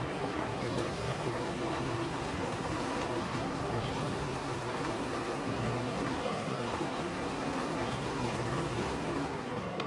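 Stir-fry vegetables and tofu sizzling and bubbling in a watery sauce in a frying pan, a steady crackle, with a few faint clicks of a plastic spatula stirring through it.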